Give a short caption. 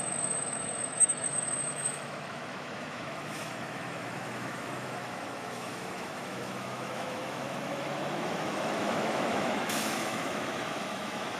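Diesel engines of a fire engine and a rescue ambulance pulling out and driving away, with tyres hissing on a wet road.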